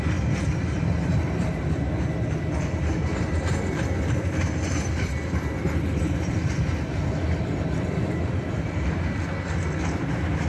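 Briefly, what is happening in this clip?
Freight cars of an Alaska Railroad train rolling steadily past: a continuous low rumble of steel wheels on rail, with faint clicks mixed in.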